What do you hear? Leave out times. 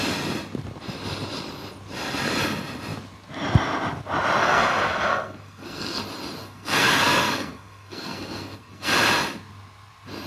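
A person breathing audibly in and out while holding a yoga headstand.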